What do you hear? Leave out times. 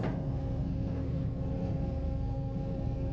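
Narrowboat diesel engine idling steadily, a low rumble with a steady hum over it.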